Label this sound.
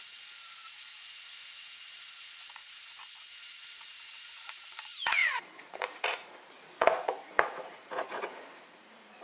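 angle grinder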